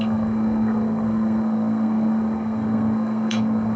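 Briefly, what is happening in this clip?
Steady low electrical hum at a single pitch with a hiss underneath.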